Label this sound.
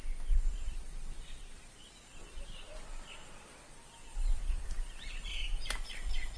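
dove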